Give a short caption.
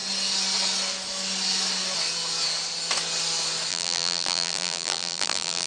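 A steady machine hum over an even hiss.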